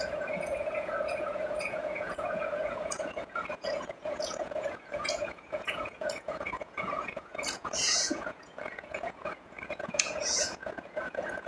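Close-miked eating sounds: lip smacks, chewing and many small wet clicks as fingers pick at fried rice and grilled eel, over a steady background hum.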